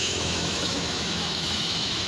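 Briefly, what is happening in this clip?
Large diesel coach engine idling steadily under a constant hiss.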